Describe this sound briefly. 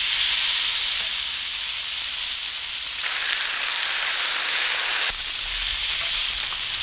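Oiled salmon fillets sizzling on the hot steel plate of a Blackstone flat-top griddle as they are laid down with tongs: a steady frying hiss that starts suddenly as the first fillet hits the steel.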